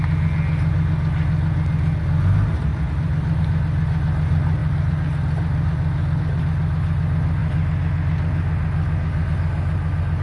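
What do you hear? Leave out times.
New Holland Clayson 1545 combine harvester's engine running steadily at low speed.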